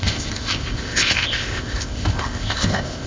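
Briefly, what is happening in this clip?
Oracle cards handled by hand: faint clicks, taps and slides of stiff card stock as one card is moved over another.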